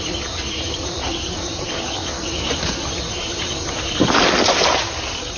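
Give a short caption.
Tropical forest ambience.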